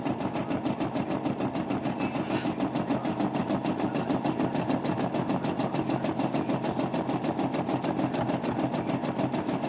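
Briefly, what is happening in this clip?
Brother SE425 computerized embroidery machine stitching out a design, its needle running in a rapid, even rhythm of stitches that holds steady throughout.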